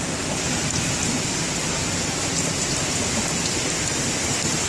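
Steady rain falling, a continuous even hiss with scattered faint ticks of drops landing.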